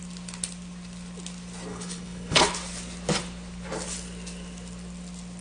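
Scissors snipping and trimming the taped edge of a plastic trash bag: a few scattered snips and plastic rustles, the loudest about two and a half seconds in, over a steady low hum.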